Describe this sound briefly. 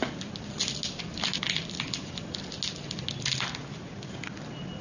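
Candy wrappers crinkling and tearing as a wrapped sweet is opened by hand, its foil inner wrap peeled off.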